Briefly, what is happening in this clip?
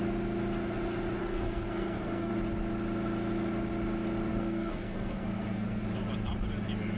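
Car engine drone and road noise heard from inside the cabin while driving at steady speed on an open road.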